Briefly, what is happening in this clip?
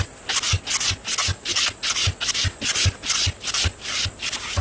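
Hand-sanding the flat of a 440C stainless steel knife blade with abrasive paper on a block, rubbed back and forth in hissing strokes.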